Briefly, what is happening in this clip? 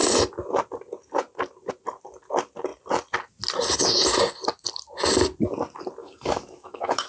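Close-miked chewing of a person eating a mushroom rice bowl: many short wet mouth clicks and smacks.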